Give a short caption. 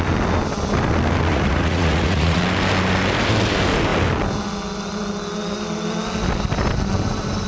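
3DR Solo quadcopter's motors and propellers running with a steady low hum, heard through the onboard camera's microphone under heavy wind rush. The noise dips briefly a few times.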